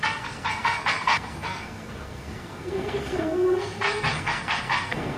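A cat treat jar being shaken: two runs of quick rattles, about five a second, with a short pitched call between them.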